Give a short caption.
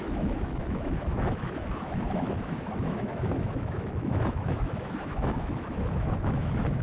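Wind buffeting the microphone of a camera on a moving vehicle: a loud, rough, uneven rumble mixed with road noise.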